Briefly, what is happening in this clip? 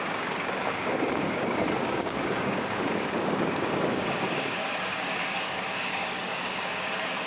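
Steady vehicle noise inside an airport apron bus, with a faint steady whine.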